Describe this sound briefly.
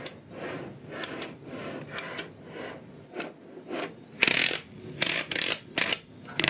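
Small magnetic balls clicking and clattering as they are snapped together and pressed into place by hand, in separate sharp clicks and short rattling bursts.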